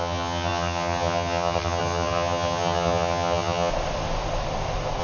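Husqvarna 701's single-cylinder engine running steadily at cruising speed, under a constant rush of wind and tyre noise on loose gravel.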